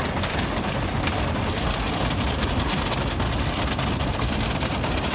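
Automatic car wash heard from inside the car: water and washing gear hitting the body and windows in a steady wash of noise, heaviest in the low end, with scattered sharper taps.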